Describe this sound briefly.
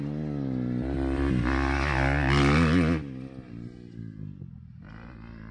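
Motocross dirt bike engine revving up and down over and over as the rider works the throttle around the track.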